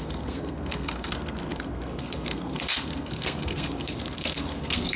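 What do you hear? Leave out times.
Clear plastic packaging bags crinkling and rustling as they are handled.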